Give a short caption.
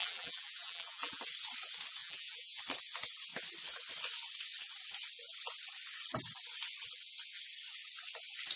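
Sliced meat and onions sizzling in a frying pan as a steady hiss. Scattered clicks and scrapes come from a spatula stirring them against the pan.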